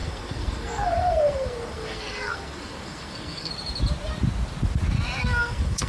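Cat meowing: one long meow about a second in that falls in pitch, then shorter meows near the end, over a low rumble, with a sharp click just before the end.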